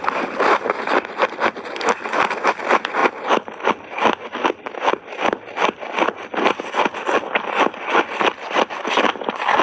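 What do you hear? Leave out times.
Close-miked crunching of shaved ice with berries being chewed in big mouthfuls.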